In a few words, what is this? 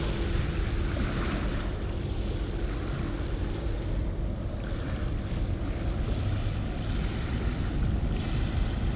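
wind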